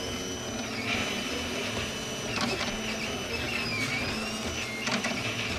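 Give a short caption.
RepRap 3D printer's stepper motors whining as the print head moves, the pitch jumping and gliding with each change of direction and speed. A few sharp clicks come through.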